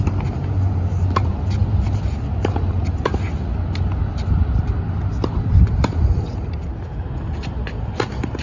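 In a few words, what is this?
tennis racket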